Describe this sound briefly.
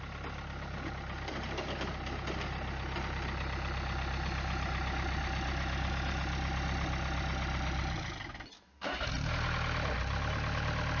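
Diesel engine of an Iveco truck converted into a forklift, running steadily at low speed as the truck moves about.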